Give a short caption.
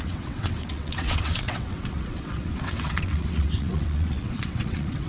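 Paper backing of a pollen patty crackling and rustling as gloved hands peel and handle it: many short irregular clicks over a steady low rumble.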